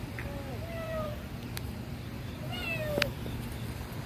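A cat meowing twice: a drawn-out meow about half a second in and a shorter falling one about three seconds in, with a couple of sharp clicks between them.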